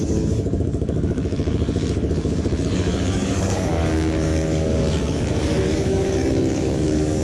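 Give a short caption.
Several motorcycle engines idling together.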